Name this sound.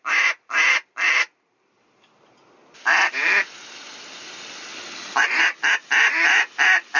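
duck call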